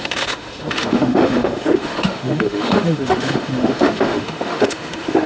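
Metal excavation trowels scraping and clinking against stone and dry soil, a string of sharp clicks at irregular intervals, with people talking indistinctly in the background.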